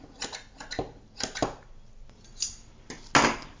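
Scissors snipping off the loose thread tails at the corners of sewn swimsuit pieces: a series of short, crisp snips, several strokes spaced out through the few seconds.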